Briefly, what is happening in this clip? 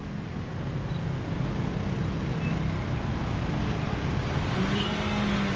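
Railway level-crossing warning alarm sounding a repeating high-low two-tone signal while a passenger train passes.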